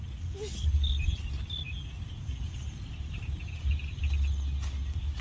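Outdoor ambience in scrubland: a low wind rumble on the microphone, with a few short, high chirps starting about half a second in.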